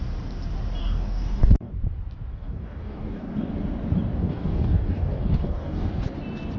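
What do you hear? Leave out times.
Road traffic.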